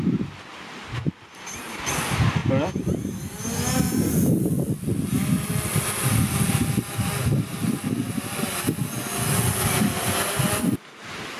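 Quadcopter drone's propellers whining, the pitch bending up and down as the motors change speed, over wind buffeting the microphone. The sound cuts off sharply about a second before the end.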